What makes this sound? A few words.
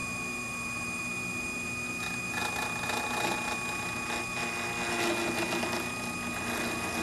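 wood lathe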